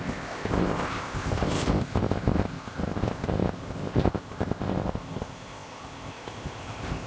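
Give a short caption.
Wind buffeting the microphone on a moving vehicle, with engine and road noise rumbling underneath.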